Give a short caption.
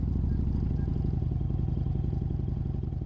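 Harley-Davidson V-twin motorcycle engine running steadily, heard from on the bike, with a fast, even low pulse.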